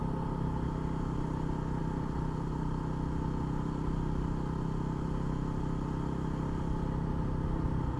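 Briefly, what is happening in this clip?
Yamaha WR250R's single-cylinder four-stroke engine running at a steady cruise, picked up by a helmet-mounted microphone.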